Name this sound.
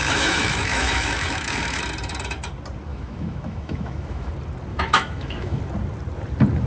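trailer winch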